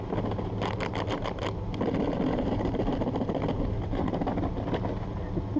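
Rapid crackling and spattering at a shot, smoking laptop, densest for a couple of seconds and then dying away, over the steady hum of a vehicle engine idling.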